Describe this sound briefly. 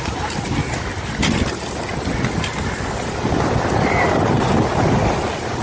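Wind buffeting the microphone.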